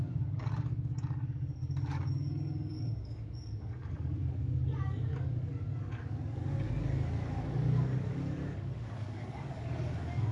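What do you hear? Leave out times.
Flour-mill (chakki) machinery running with a steady low drone, with people talking over it.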